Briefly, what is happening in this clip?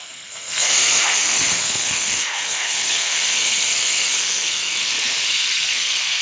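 Pressure cooker venting steam through its weighted whistle.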